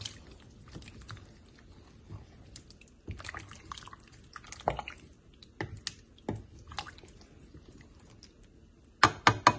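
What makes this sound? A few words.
pouring liquid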